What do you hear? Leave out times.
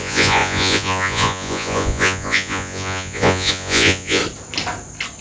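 Close-miked chewing and wet lip-smacking of a man eating rice, pork and raw cucumber by hand, in irregular clicks and smacks.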